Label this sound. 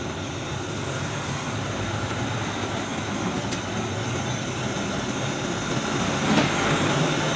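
gas torch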